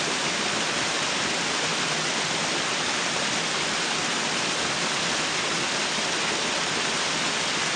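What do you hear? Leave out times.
Kiyomizu Falls, a tall thin waterfall, pouring steadily: an even rush of falling water with little low rumble and no change throughout.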